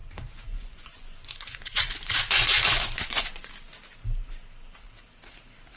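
A foil hockey-card pack being torn open and crinkled by hand, the loudest tearing about two to three seconds in, with light clicks of card handling around it.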